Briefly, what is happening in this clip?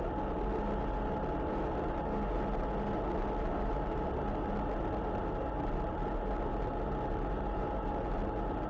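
A vehicle's engine running and tyres on a wet road while driving at a steady speed.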